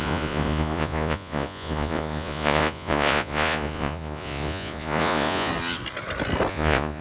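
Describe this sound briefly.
Quad bikes (ATVs) running and revving on sand, with heavy wind noise on the microphone.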